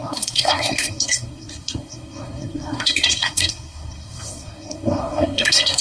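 Cooking oil poured into a steel kadhai, dribbling and splashing in several short spurts, with a sharp knock near the end.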